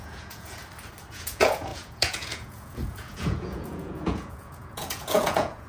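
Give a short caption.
Kitchen handling sounds: scattered knocks and clicks as a jar of tomato paste is opened, its plastic lid set down, and paste spooned into a frying pan.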